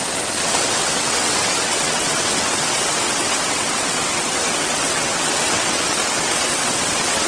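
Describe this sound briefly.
Water pouring out through the wheel of a water-powered sawmill and cascading down its stone foundation into a rocky river.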